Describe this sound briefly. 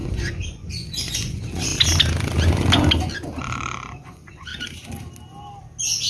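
Java sparrows bathing in a shallow water dish: fluttering wings and splashing water.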